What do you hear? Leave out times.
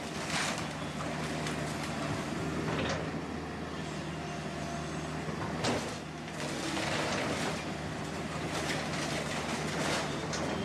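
Kobelco hydraulic excavator's diesel engine running steadily under load, with many crashes and cracks of breaking timber and falling debris from a wooden house being torn down.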